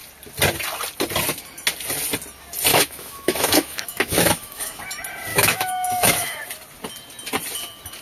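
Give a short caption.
Wood being struck again and again with sharp, irregular knocks.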